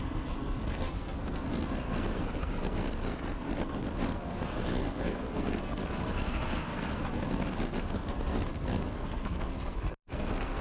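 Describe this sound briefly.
Steady wind noise rushing over the microphone of a camera on a moving bicycle.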